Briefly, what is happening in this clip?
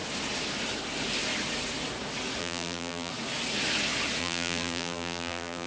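Handheld shower head spraying water into a shower tray and over a bird standing in it: a steady hiss of spray and splashing that swells and eases a few times.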